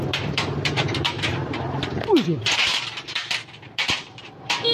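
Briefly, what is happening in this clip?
Corrugated metal roofing sheets clattering and scraping as they are handled and stacked: a run of irregular clicks and knocks over a low steady hum.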